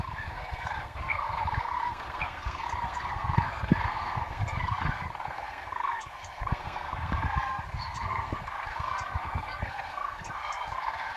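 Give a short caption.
A large flock of geese honking, a dense, continuous chorus of many overlapping calls. Irregular low rumbles of wind on the microphone run underneath.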